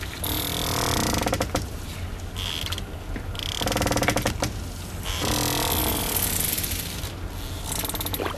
GHOST SHIP AMBIENCE
GHOST SHIP ATMOSPHERE
Deck of a ship on the high seas with ghostly sounds and rustling cables.
AMBIENTE DE BARCO FANTASMA
Cubierta de un barco en alta mar con sonidos fantasmales y crujidos de cables.
boat, creepy, ghost, nightmare, phantom, pirate, Ship, sinister, spectre, terrifying